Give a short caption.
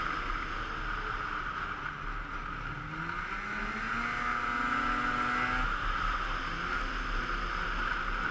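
Snowmobile engine running under way, its pitch falling as the throttle eases off and climbing again several times, over a steady rush of wind on the microphone.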